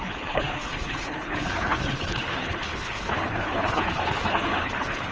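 Steady engine and tyre noise heard from inside the cab of a vehicle driving on a highway, with a low hum underneath.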